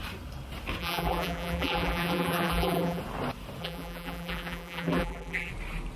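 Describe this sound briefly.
Pencil scratching on drawing paper in quick, repeated sketching strokes.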